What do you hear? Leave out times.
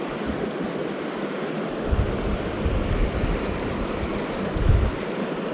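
Shallow, fast moorland stream rushing steadily over rocks and small falls, with a few brief low thumps on the microphone.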